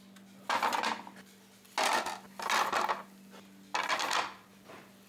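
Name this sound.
dishes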